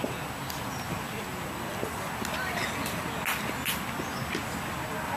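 Distant voices over open-air background noise, with a few sharp clicks; the loudest two come close together about three and a half seconds in.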